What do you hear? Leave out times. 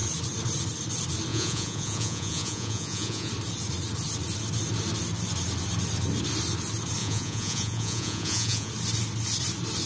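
Shirogami carbon-steel nakiri blade scraping back and forth in slurry on a wet King 6000-grit whetstone, repeated sharpening strokes that remove the burr raised on the 1200 stone.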